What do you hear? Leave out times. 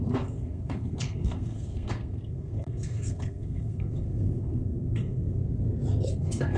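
Close-miked eating sounds: chewing and slurping of stir-fried noodles and vegetables, with many short wet mouth clicks over a loud, steady low rumble.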